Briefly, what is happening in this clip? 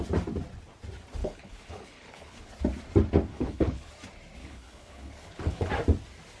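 Irregular knocks and bumps as goats jostle in a wooden stall around a feed pan.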